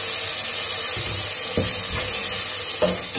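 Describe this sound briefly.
Vinegar hitting hot oil with fried onion and garlic in a frying pan: a sudden loud sizzling hiss that slowly eases. A wooden spoon knocks against the pan a few times as it is stirred.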